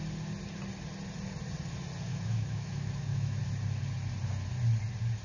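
A steady low mechanical hum with an even hiss over it; the hum drops in pitch about two seconds in.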